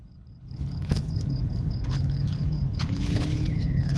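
A cricket chirping in a fast, even pulse, about five chirps a second, over a low steady hum that comes in under a second in, with a few scattered clicks.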